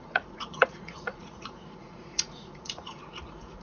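A person chewing a mouthful of food close to the microphone, with a few short, faint clicks and smacks, several in the first second and one more past the middle.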